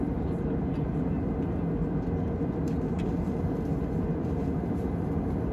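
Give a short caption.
Steady cabin noise inside an Airbus A320 in flight: jet engines and rushing air, heaviest in the low range, with a faint steady high whine.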